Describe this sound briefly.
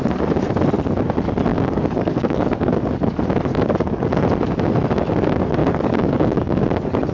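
Steady wind buffeting the phone's microphone: a loud, continuous rumbling rush with small crackles throughout.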